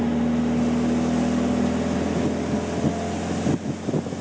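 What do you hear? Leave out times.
An old ski boat's engine pulling away.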